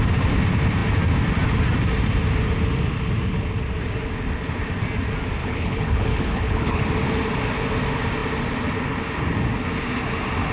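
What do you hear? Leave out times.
Wind buffeting the microphone of a skydiver's helmet camera during parachute descent.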